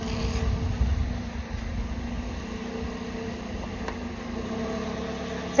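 Car engine idling with a steady low hum; a low rumble is stronger in the first couple of seconds.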